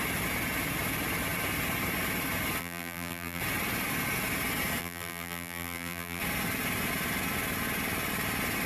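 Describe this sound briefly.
Helicopter engine and rotor noise heard from inside the cabin, loud and steady.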